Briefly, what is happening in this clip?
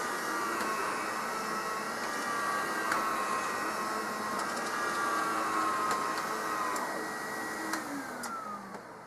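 Electrolux Epic Series 6500 SR canister vacuum running with its power nozzle on carpet: a steady high-pitched whine from the motor.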